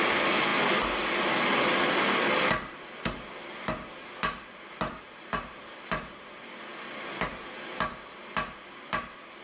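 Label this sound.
hammer and anvil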